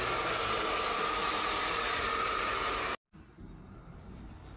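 Hand-held hair dryer blowing steadily, an even rushing noise with a faint steady whine. It cuts off suddenly about three seconds in, leaving faint room sound.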